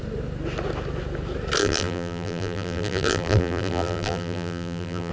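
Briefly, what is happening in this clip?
Airsoft guns firing.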